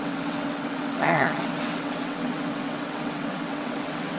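Steady low electrical hum with faint hiss, broken once about a second in by a short voice-like call.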